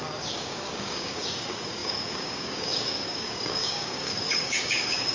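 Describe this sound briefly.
Insects and birds in the trees: a steady high insect whine.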